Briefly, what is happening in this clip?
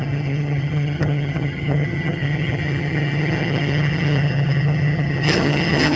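Car engines running at highway speed under heavy wind and road noise.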